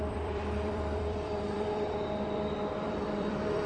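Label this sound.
diesel locomotive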